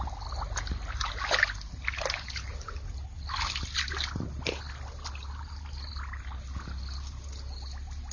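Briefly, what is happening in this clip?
Hands sloshing and groping in shallow muddy water.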